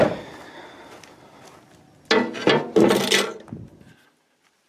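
Handling noise from a handheld camera being moved about: a thump at the start that dies away, light scuffing, then two loud bouts of rustling and scraping about halfway through. It cuts to near silence near the end.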